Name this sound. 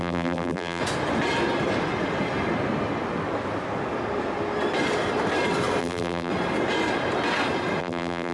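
train wheels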